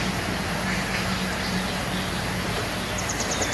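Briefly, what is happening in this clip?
Sawmill band saw machinery running with a steady hum, with a few knocks of timber slabs being handled.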